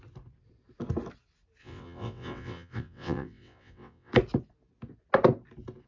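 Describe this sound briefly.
A cordless drill's plastic housing and motor-gearbox assembly knocking and clicking together in irregular taps and clatters as they are handled and pressed into place. The parts do not seat: melted plastic where the rear motor bearing sits keeps the housing from closing.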